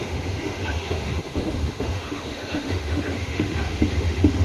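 Passenger coaches of a regional train rolling past on the track, the wheels clicking irregularly over the rails above a steady low rumble.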